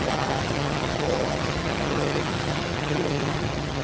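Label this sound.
rocket engine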